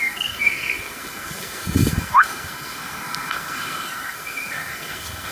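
A few faint bird chirps, with one short rising call about two and a half seconds in. A brief low thump or rustle just before it is the loudest sound.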